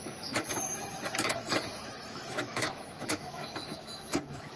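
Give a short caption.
Irregular clicks and knocks of hands-on installation work, tools and parts being handled, over a steady background noise.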